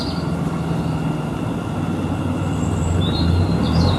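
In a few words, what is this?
electric train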